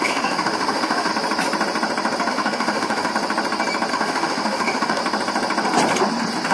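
Swaraj 434 tractor's diesel engine running steadily with a fast, even beat.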